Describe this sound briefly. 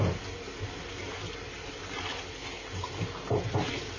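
Kitchen tap running steadily into a sink while a glass is rinsed under it, with a few short knocks and clinks of the glass.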